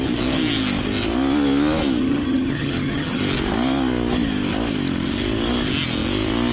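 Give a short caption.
GasGas MC250 two-stroke dirt bike engine being ridden hard through sand, its pitch rising and falling with the throttle.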